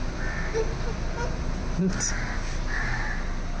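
A bird cawing in several short, harsh calls spread across a few seconds.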